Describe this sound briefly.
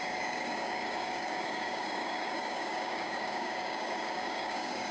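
Vectrax GS-20V vertical milling machine running under power: a steady mechanical whine from the head.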